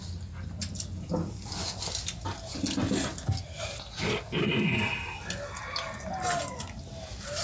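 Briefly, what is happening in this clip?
Hand-eating of pakhal (rice soaked in water) from steel bowls: fingers mixing and scooping the wet rice, with light clinks and knocks against the bowls. A few short whining calls come in among them.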